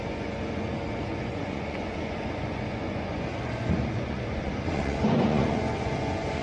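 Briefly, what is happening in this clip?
Horizontal hydraulic cardboard baler running steadily with a low hum as the ram pushes the strapped bale out, broken by a few sharp clunks.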